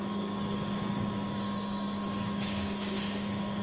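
A 125 cc motorcycle engine idling steadily, with an even hum. From about two seconds in, bursts of high hiss come and go over it.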